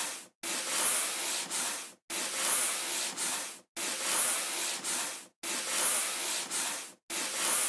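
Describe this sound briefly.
A chalkboard eraser rubbing back and forth across a chalkboard, making a dry hiss.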